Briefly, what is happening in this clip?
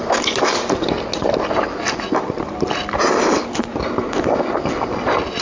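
Close-miked eating of chicken noodles (mie ayam): chewing mouthfuls, with sharp clicks of metal chopsticks against a metal tray and a few louder short bursts of mouth noise.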